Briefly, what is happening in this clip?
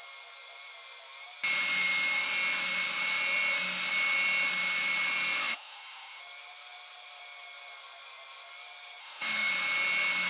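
Spindle sander running with a steady high whine while a wooden guitar headstock is sanded against its drum.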